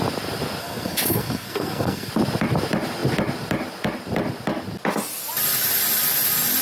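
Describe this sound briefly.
Hammer blows: two separate knocks.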